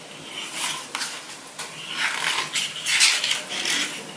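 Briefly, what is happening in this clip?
Pages of a picture book being turned and handled.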